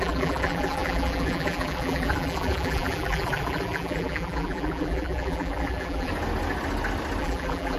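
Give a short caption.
A 1961 Fordson Dexta tractor's engine idling steadily.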